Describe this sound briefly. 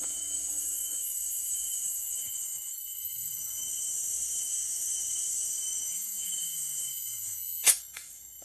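Steady high-pitched drone of cicadas.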